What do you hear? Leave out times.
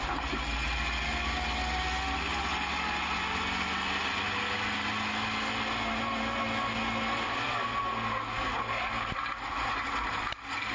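Racing truck's turbo-diesel engine under hard acceleration and braking, its note slowly rising and falling, over steady rushing wind and tyre noise heard through a camera mounted low on the truck's front.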